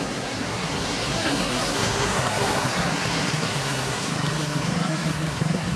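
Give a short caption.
Road traffic noise.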